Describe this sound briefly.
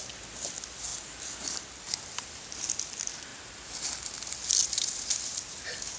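Dry pine straw, leaves and grass rustling and crackling in short irregular bursts as the ground litter at the base of a pine tree is stirred, with a few light snaps of twigs.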